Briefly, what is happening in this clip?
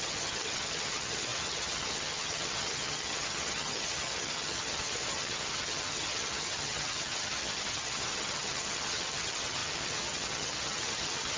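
Loud, steady static hiss, brightest in the high end, with a faint steady tone underneath.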